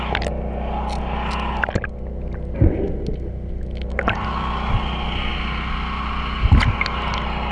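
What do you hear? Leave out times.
Underwater sound through a GoPro's waterproof housing.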